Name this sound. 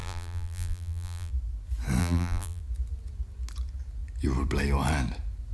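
male voice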